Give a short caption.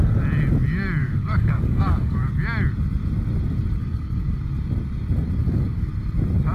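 Enduro motorcycle engine running on the move with wind rush.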